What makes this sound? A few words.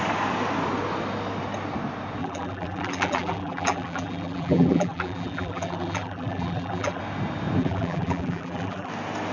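excavator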